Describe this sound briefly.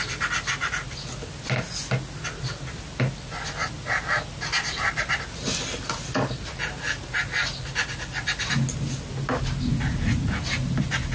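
Felt-tip marker drawing on paper in many short, faint strokes.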